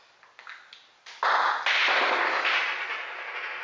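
Small makeup products clattering and rattling as they are fumbled and knocked about. A few faint ticks come first, then a loud clatter starts suddenly about one and a half seconds in and runs on for about three seconds.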